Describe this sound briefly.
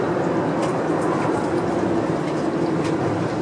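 A steady mechanical hum with a low held tone, and scattered faint soft ticks over it.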